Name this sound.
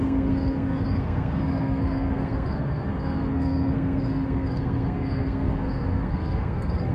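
cricket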